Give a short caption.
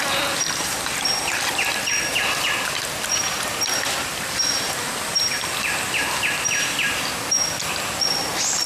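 Outdoor ambience of calling wild animals.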